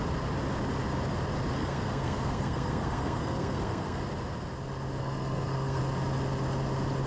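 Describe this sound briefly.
Aerobatic plane's piston engine and propeller running steadily in flight, under the rush of airflow over a wing-mounted camera.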